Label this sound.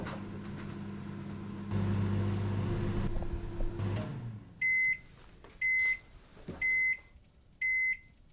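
microwave oven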